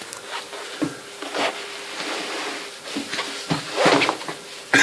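A baby waving her arms and kicking on a padded changing mat: scattered soft thumps and rustles, with a sudden louder sound near the end.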